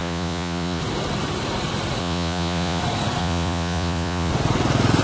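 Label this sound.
vehicle engine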